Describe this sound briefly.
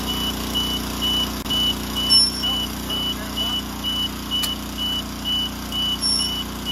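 Boom lift's power unit running with a steady hum.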